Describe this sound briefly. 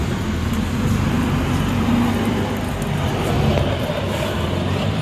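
Street traffic: the engines of passing road vehicles give a steady low rumble under general street noise.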